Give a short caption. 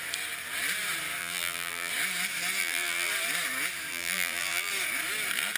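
Several dirt bike engines revving up and down over and over while bogged in a rut.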